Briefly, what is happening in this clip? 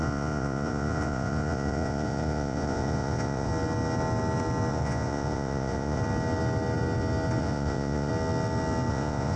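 Boeing 737-800's CFM56-7B jet engines at takeoff thrust, heard from inside the cabin.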